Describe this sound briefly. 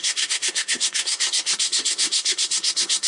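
Sandpaper rubbed by hand over a wooden block, in quick, even back-and-forth strokes.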